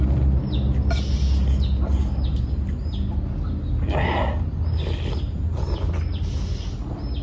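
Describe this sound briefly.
Eating at a table: a spoon clinking against a bowl and the crunch of crisp fried snacks.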